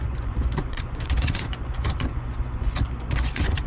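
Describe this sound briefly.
Typing on a computer keyboard: a quick, uneven run of key clicks with short pauses, over a low steady hum.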